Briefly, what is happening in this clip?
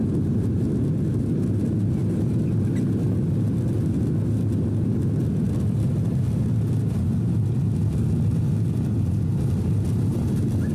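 Steady low rumble inside the cabin of a Boeing 737-800 taxiing, its CFM56 jet engines running at idle.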